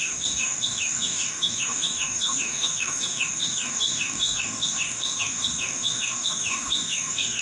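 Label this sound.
insects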